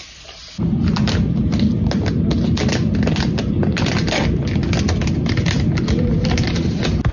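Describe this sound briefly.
A spray bottle misting houseplants, a steady hiss with two short breaks.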